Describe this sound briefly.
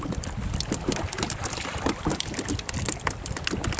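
Wind buffeting the microphone in a small boat on choppy sea.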